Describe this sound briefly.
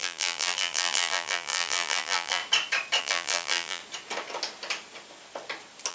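A woodworking clamp being tightened on a cabinet panel.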